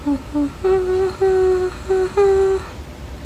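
A young woman humming a short tune with her mouth closed: three short low notes, then four longer notes a little higher, stopping about two and a half seconds in.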